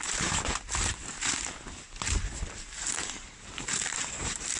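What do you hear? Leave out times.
Footsteps through dry dead grass, leaves and twigs on a forest floor, crunching and crackling at each step.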